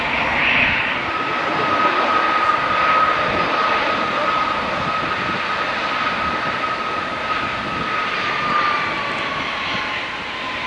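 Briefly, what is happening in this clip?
Airbus A321-211's CFM56 turbofan engines running at taxi power as the airliner rolls along the taxiway.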